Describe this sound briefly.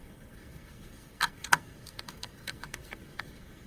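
Water trickling steadily over a wet metal transmitter chassis in a laundry tub as it is washed and rinsed, with scattered light clicks and taps.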